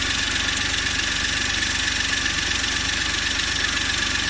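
Suzuki Every's K6A turbo three-cylinder engine idling steadily, a low, even rumble.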